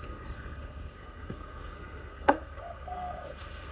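Steady high-pitched insect drone, with a single sharp click about two and a half seconds in as a plastic chess piece is set down on the board.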